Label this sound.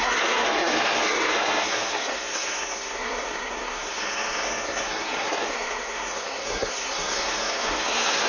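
waves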